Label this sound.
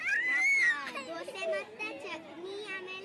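child voice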